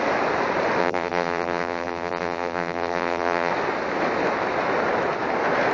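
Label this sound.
wind noise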